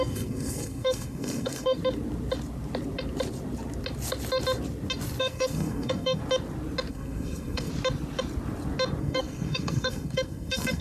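Metal detector beeping in short, irregular bursts at one pitch, sometimes in quick runs, as it is swept over a target: it is signalling shallow surface metal.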